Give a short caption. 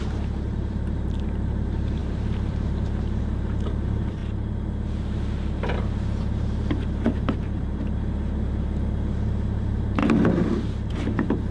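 Meatballs in tomato sauce sizzling in a nonstick frying pan on a portable gas camp stove, with a wooden spoon scraping and tapping the pan now and then over a steady low hum.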